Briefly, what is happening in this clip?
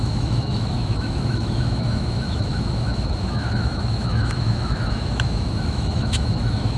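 Birds calling.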